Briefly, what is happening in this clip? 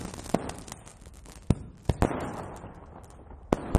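Consumer fireworks: first a ground firework hissing steadily.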